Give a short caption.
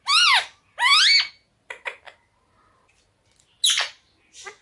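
Indian ringneck parakeet calling: a rapid run of clicks.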